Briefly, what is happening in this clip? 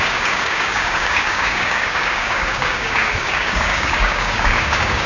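Concert audience applauding steadily, a dense even clapping.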